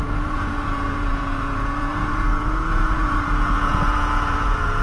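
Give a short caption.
Snowmobile engine running steadily under way, over a constant rush of noise.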